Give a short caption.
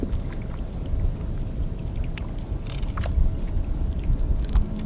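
A steady low rumble from the fishing boat, with scattered light clicks and plastic rustling as a fishing reel and rod are handled.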